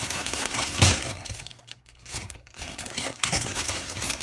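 Plastic packaging crinkling and crackling as it is handled: a white plastic mailer bag and the clear plastic bag around a blanket. A sharp, loud crackle comes about a second in, then a brief lull before the crinkling resumes.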